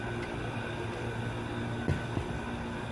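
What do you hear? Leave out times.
Cordless reciprocating saw cutting through an air-conditioning condenser coil, in three runs.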